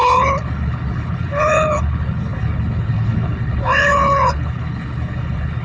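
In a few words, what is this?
cat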